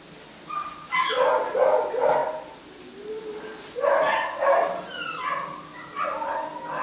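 Beagle puppy yapping and whining in repeated bouts of high, sliding cries, the longest bout running through the second half.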